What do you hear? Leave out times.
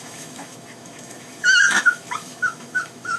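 A litter of boxer puppies whimpering, yipping and squeaking in short high cries, with a few sharp louder yelps.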